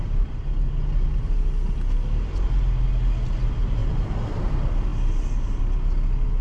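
Car engine running, heard from inside the cabin as a steady low rumble; around the middle a rush of noise swells and fades.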